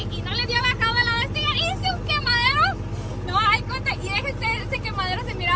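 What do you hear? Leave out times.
A woman talking over the steady running of a tractor engine, heard from inside the cab.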